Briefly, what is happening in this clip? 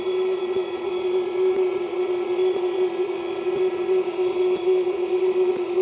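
Haulotte boom lift's hydraulic drive running with a steady whine of one pitch as the lift travels at constant speed.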